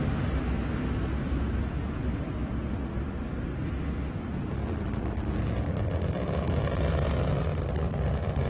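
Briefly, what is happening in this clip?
Antares 230 rocket's first stage, two RD-181 kerosene-oxygen engines, firing during ascent: a continuous deep rumble.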